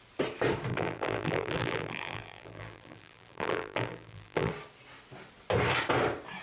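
A rapid, irregular run of knocks, bumps and rustles close to the microphone, coming in several clusters, like things being handled and wooden doors or drawers being knocked.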